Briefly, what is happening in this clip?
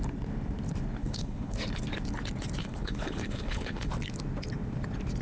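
Close-miked eating sounds: chewing and biting into food, with some crunching.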